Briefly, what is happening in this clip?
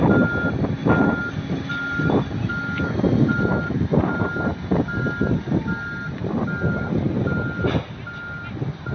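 Reversing alarm on heavy earthmoving machinery beeping steadily over the rumble of its running engine.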